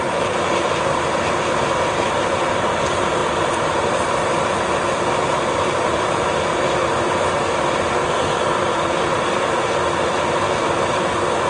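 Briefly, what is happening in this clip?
Electric nail drill (e-file) running at a steady whine, its small cylindrical bit working over the nail surface along the cuticle line to clear leftover base gel.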